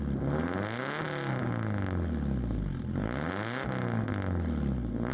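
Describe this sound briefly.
Lancia Delta HF Integrale Evoluzione's turbocharged 2.0-litre four-cylinder through a straight-pipe exhaust, idling steadily for about half the time.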